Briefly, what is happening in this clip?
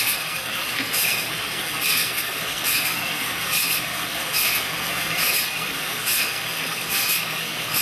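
Biro Model 55 meat band saw running steadily while bone-in pork loin is pushed through its blade, cutting thin chops.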